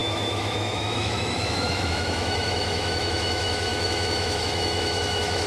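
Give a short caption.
Diesel-electric locomotive pulling a Mugunghwa-ho passenger train away from a station: a deep, steady engine rumble under a whine that climbs in several steps as the power is raised.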